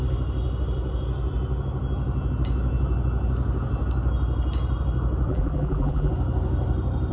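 Cat chewing chicken and meat bones from a bowl, with a few short sharp crunches and clicks scattered through, over a steady low hum.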